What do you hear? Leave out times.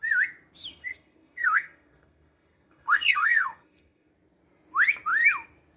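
Lorikeet whistling.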